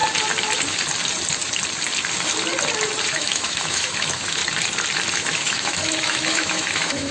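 Chicken pakoda deep-frying in hot oil in a kadai: a dense, steady crackling sizzle, with a wire skimmer stirred through the oil. The sizzle falls away near the end.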